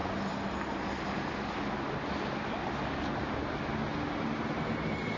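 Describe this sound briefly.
Steady city street traffic noise: a continuous rush of passing cars with a low engine hum.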